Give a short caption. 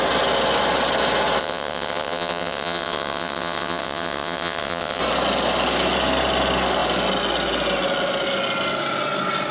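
Millport vertical milling machine's spindle motor and variable-speed head, switched on and running with a steady whine.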